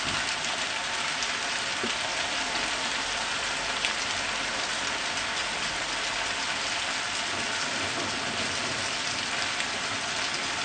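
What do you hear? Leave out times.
Pork, potatoes, onion and carrot frying steadily in a pot, an even sizzle with a few small clicks here and there.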